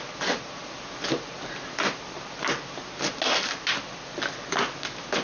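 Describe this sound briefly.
Butter slime being kneaded and pressed by hand, giving off irregular sharp clicks and small sticky pops.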